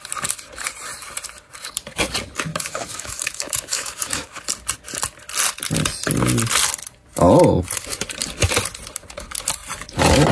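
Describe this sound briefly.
Thin clear plastic bag crinkling and rustling in the hands as it is worked open to free a small action-figure head, with brief voice sounds a few times in between.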